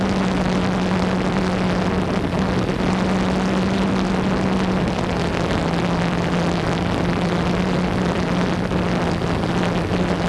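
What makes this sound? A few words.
drone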